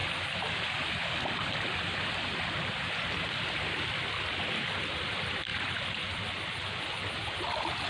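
Steady rush of flowing water around a person wading waist-deep, with a single sharp click about five and a half seconds in.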